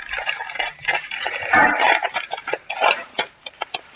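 A baseball card pack's wrapper being torn open and crinkled by hand, a dense crackling that peaks just before two seconds in and again around three seconds, then a few lighter crackles.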